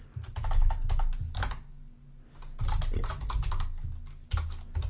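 Typing on a computer keyboard: runs of key clicks, a short pause about one and a half seconds in, then more typing, over a faint steady low hum.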